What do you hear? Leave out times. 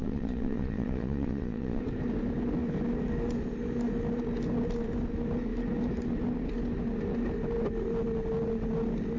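Steady road and wind noise of riding along at speed, with a humming drone that drifts slightly in pitch.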